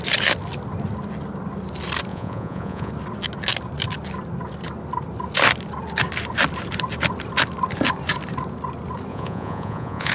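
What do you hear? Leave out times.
Knife chopping vegetables: scattered single cuts.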